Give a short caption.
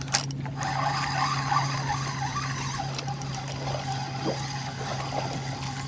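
A boat motor runs with a steady low hum.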